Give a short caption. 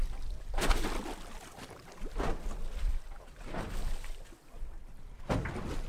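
Wind buffeting the microphone over open water, in loud gusty bursts, with splashing as a small halibut thrashes at the surface while it is reeled up to the boat.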